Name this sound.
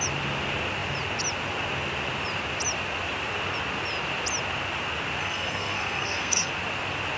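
osprey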